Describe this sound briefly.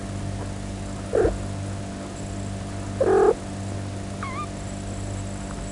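Cats in a nest box with two-week-old kittens.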